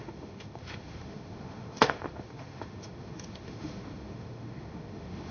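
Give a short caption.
Scissors snipping through the nylon straps of a backpack-style disc golf bag.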